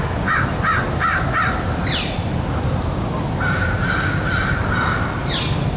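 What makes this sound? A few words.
crow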